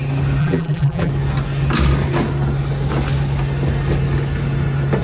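A rubber wiring grommet and the plastic tray-liner edge being pressed back into place by hand, giving a few small clicks and knocks, the sharpest about one and a half seconds in, over a steady low hum.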